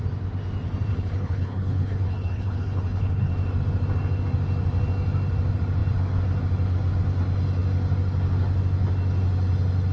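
Caterpillar crawler bulldozer's diesel engine running steadily under load as the blade pushes a pile of dirt and rock, growing a little louder as the machine comes closer. A thin high whine sits over the engine for several seconds.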